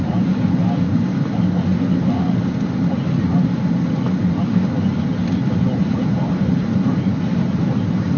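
Steady low drone of a Jeep Liberty's engine and tyres, heard inside the cabin while driving on a snow-covered road.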